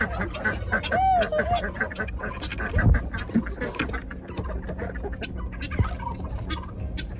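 A flock of backyard chickens clucking and squawking in short calls as they crowd around food being dumped from a bucket, with a dull thump about two and a half seconds in.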